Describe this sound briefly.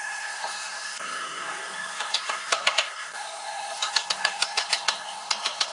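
A bandsaw cutting a pine board.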